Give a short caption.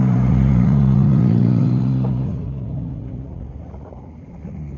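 Tracked all-terrain vehicle's engine running, its pitch rising and falling as the driver works the throttle to crawl across bog.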